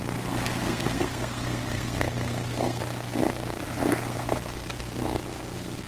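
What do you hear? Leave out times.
Young kitten purring while being stroked.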